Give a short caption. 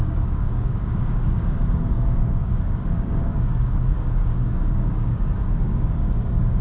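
In-cabin sound of a 2023 Citroën C5 Aircross cruising at motorway speed: steady tyre and road rumble with the hum of its 1.2-litre three-cylinder petrol engine.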